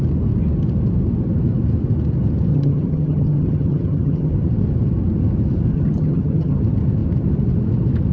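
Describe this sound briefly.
Cabin noise of a Boeing 737-800 climbing out after takeoff, heard from a window seat behind the wing: its CFM56-7B turbofan engines and the airflow make a steady, loud, low-pitched rumble.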